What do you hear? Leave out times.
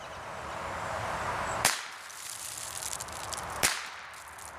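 Shots from a Henry AR-7 survival rifle in .22 LR.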